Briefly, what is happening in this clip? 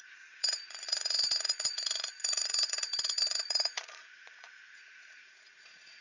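Chipping hammer rapidly striking a fresh stick weld on a steel truck wheel to knock off the slag.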